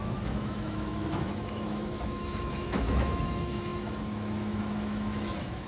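Electric Mack LR side-loader garbage truck with a New Way Sidewinder body running, giving a steady electric whine and hum with no engine note. A low thud comes about two and a half seconds in.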